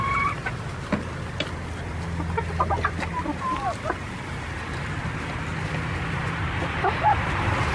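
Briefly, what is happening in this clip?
Hens clucking as they forage, with short calls scattered through, over a low steady rumble.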